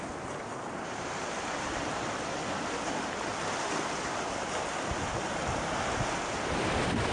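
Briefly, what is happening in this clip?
Wind blowing across the microphone over the wash of sea surf, a steady rushing noise.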